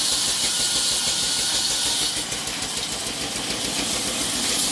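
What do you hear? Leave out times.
Large vertical bandsaw running and ripping lengthwise through a log: a steady, loud machine noise with a strong hiss, its tone shifting a few times as the cut goes on.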